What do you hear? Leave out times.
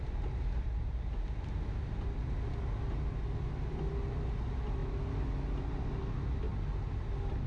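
Engine of a 2009 Subaru WRX, a turbocharged flat-four, heard from inside the cabin under hard driving. Its revs rise and fall between about 3,500 and 4,300 rpm through third and fourth gear, with tyre and spray noise from wet tarmac.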